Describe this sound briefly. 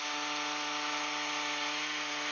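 Woodland Mills HM122 portable bandsaw mill running.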